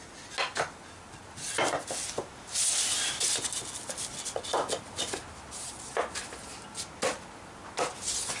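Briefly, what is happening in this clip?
Dovetailed wooden boards knocking and clacking against each other and the workbench as a half-blind dovetail joint is test-fitted: about a dozen irregular sharp knocks.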